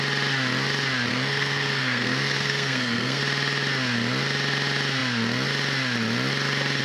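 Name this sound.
chainsaw winch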